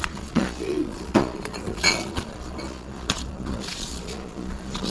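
Cardboard LP record sleeves knocking and slapping against each other as they are flipped through in a box, a handful of sharp knocks, the loudest about half a second and one and a half seconds in, over a steady low hum.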